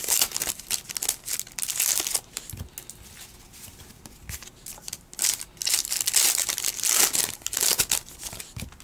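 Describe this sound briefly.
Foil trading-card pack wrappers crinkling and tearing as the packs are ripped open by hand, in repeated bursts with quieter gaps between them.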